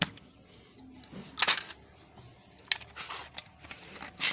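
A plastic soft-drink bottle being handled: a few short hissing rustles with sharp clicks in between.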